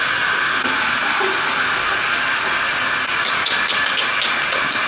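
A steady hiss from a kitchen appliance, with a run of light sharp clicks starting about three and a half seconds in.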